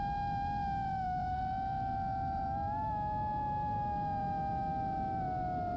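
FPV freestyle quadcopter's brushless motors and propellers whining in flight, the pitch wavering a little with throttle and a second, lower motor tone splitting off about halfway through. Wind rumble on the onboard camera's microphone sits underneath.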